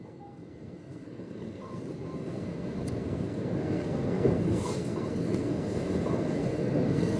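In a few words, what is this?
electric train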